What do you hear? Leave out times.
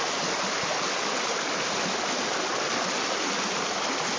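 Shallow river rushing over a stony riffle: a loud, steady hiss of running water that does not change.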